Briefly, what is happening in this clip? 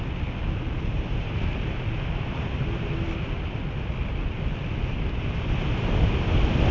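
Airflow rushing over the onboard camera of a radio-controlled slope-soaring glider.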